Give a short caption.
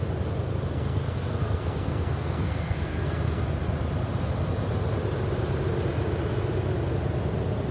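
BNSF double-stack container freight train passing close by on the rails.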